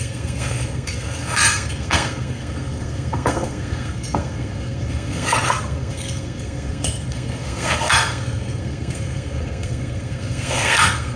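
Vegetable peeler shaving strips off a carrot over a wooden cutting board: about five separate strokes, several swelling into a short scrape that ends in a sharp knock, with light clicks and taps between.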